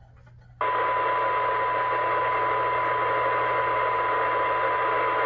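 Two-metre FM receiver's speaker reproducing a weak test signal sent through a duplexer cavity: a steady test tone buried in loud hiss. It comes on suddenly about half a second in. The noise is the sign of a signal turned down near the receiver's threshold.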